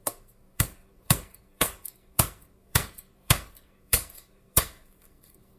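A heavy Chinese-style cleaver chopping through a red snapper's head onto a plastic cutting mat: nine sharp strikes about two a second, stopping about four and a half seconds in.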